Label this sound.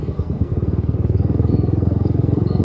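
motorcycle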